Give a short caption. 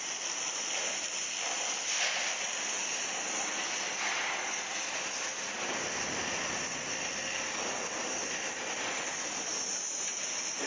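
Oxy-fuel cutting torch of a CNC cutting machine cutting through 10 mm St3 steel plate, with the steady, loud hiss of the cutting oxygen jet and flame.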